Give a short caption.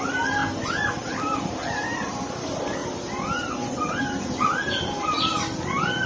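Newborn puppies squeaking and whimpering while they nurse.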